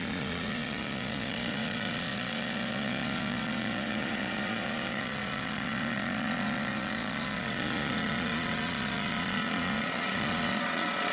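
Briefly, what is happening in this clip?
Garden tractor engine running hard as it pulls a weight-transfer sled, its pitch sagging and rising as it labours under the load.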